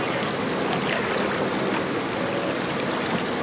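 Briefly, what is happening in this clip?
Yamaha outboard motor idling steadily on a fire department rescue boat.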